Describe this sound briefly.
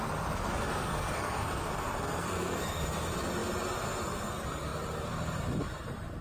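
Volvo A40E articulated dump truck's diesel engine running and drivetrain rumbling as the truck pulls past and drives away.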